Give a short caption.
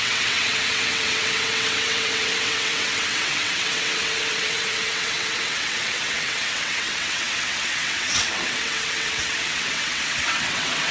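Aluminium glazing-profile end-milling machine running: large disc cutters and their motors spin with a steady whirring hiss and a low hum that swells and fades.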